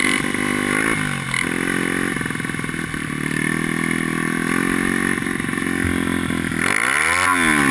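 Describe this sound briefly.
Two-stroke grass-track kart engine running under load, heard from on board.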